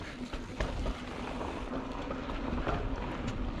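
Polygon Siskiu T7 mountain bike rolling quickly over rutted dirt singletrack: tyre noise on the dirt with a few light rattles from the bike, over a steady low rumble.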